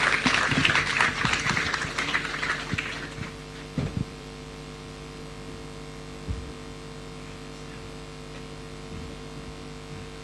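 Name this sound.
applause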